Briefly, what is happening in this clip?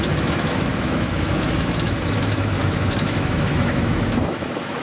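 Vehicle engine running steadily while driving on a rough dirt road, heard from inside the cab, with many small rattles and knocks over the engine note.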